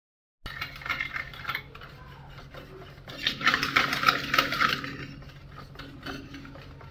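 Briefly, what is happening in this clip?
Wire whisk beating runny cake batter in a metal bowl: fast continuous strokes with rapid clinks and scrapes of the wires against the bowl, to blend the sugar into the batter.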